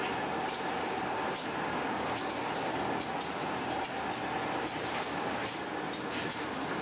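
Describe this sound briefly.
Two-colour printing machine for corrugated cardboard sheets running steadily: a constant mechanical din with a steady whine and frequent sharp ticks as it works.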